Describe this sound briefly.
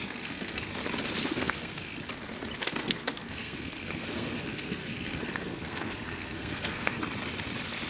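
Mountain bike descending a fast dirt singletrack: knobby tyres rolling over dirt and pine needles with a steady rush, and the bike rattling and knocking over bumps, with wind noise on the microphone.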